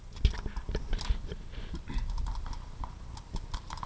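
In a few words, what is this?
clicks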